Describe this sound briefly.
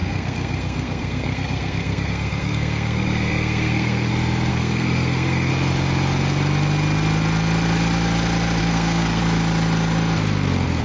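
Onboard sound of a BMW S1000RR's inline-four engine on part throttle through a run of corners, with wind rushing past.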